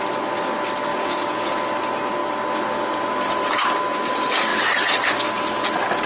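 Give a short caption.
Ratchet wrench clicking while a hydraulic reservoir drain plug is threaded back in and tightened.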